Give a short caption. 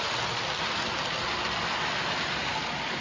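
Several Hornby OO gauge model trains running round the layout.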